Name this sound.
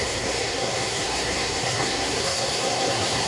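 steam locomotive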